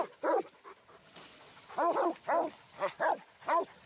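Working sheepdog barking: two short barks, a pause of about a second, then five more in quick succession, driving a mob of ewes and lambs.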